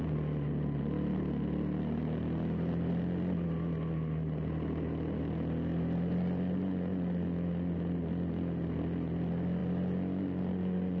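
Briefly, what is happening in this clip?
Briggs & Stratton Animal single-cylinder engine of a quarter midget race car running hard at racing speed, heard loud and close from the car itself, its pitch dipping and rising a little lap by lap.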